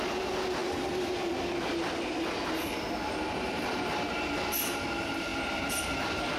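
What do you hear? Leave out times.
An electric train running into an underground station platform: the rumble and clatter of wheels on rail, with the motors' whine gliding down in pitch as it brakes.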